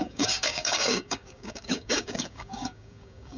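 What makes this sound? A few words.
cookware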